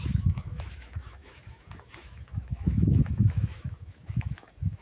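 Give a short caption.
Footsteps across grass and dry leaves.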